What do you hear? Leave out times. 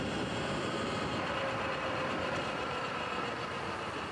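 Sur-Ron electric dirt bike's drive whine while riding.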